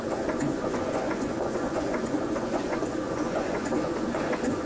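Electric sewing machine running steadily, stitching through two layers of fabric at its slowest (turtle) speed setting with the foot pedal pressed all the way down.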